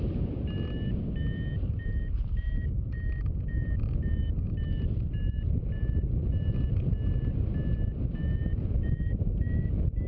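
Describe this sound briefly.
Paragliding variometer beeping in quick short tones that drift slightly up and down in pitch, the signal that the wing is climbing, over loud wind rushing on the microphone.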